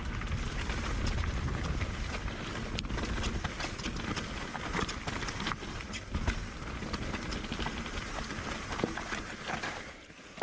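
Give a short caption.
Merida e160 electric mountain bike riding fast down a rough dirt singletrack: tyres running over dirt, rocks and leaf litter, with constant rattles and knocks from the bike over the bumps.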